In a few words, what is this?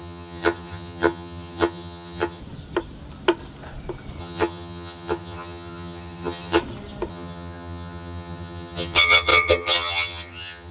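knife chopping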